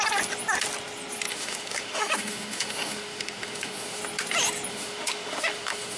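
Scattered light metallic clicks and clinks of hands and a tool working among parts in a car's engine bay.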